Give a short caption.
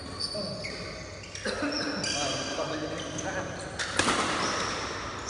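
Sports shoes squeaking on a badminton court floor in many short, high-pitched chirps, with a few sharp racket hits on the shuttlecock and players' voices.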